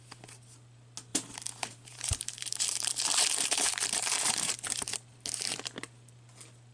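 A foil trading-card pack wrapper being torn open and crinkled in the hands, a dense crackle that is loudest around the middle, followed by a few shorter crinkles. Light clicks of cards being handled come first.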